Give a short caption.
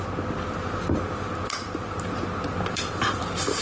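Close-up mouth sounds of eating a soft cream-filled crepe.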